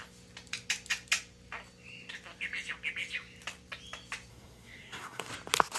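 Budgerigar chattering: soft chirpy warbles mixed with rapid clicking sounds, with a busy run of clicks near the end.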